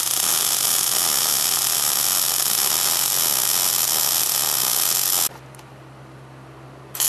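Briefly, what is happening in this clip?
MIG welding arc crackling steadily as the rod eye is welded back onto a hydraulic cylinder rod.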